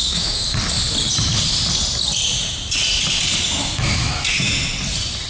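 Basketball being dribbled on a hardwood gym court: irregular bouncing thuds amid the scuffle of a live game.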